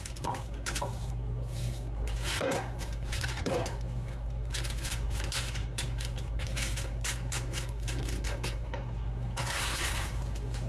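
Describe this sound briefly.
Wooden spoon clinking and scraping as seasoned shrimp and sliced peppers are tipped from a ceramic bowl and spread across a foil-lined sheet pan.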